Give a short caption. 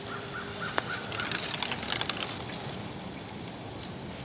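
White-tailed deer stepping and nosing through dry leaf litter: soft rustling.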